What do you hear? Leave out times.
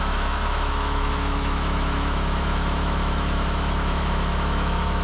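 2001 International truck's engine idling steadily.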